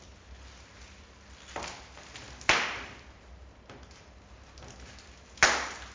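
Three sharp knocks, each ringing out briefly in a reverberant hall: a lighter one about two seconds in, then two loud ones about three seconds apart.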